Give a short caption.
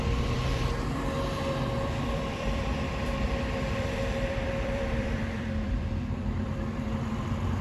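Buses manoeuvring at close range: engine running under a steady whine as a single-decker pulls across and a double-decker turns past.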